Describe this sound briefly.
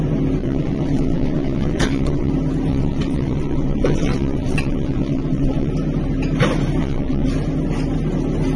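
Kitchen knife tapping a plastic cutting board while scoring fish.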